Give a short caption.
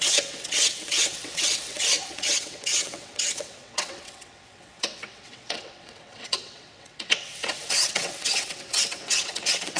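Hand ratchet wrench clicking, tightening the nuts on the engine computer's mounting studs.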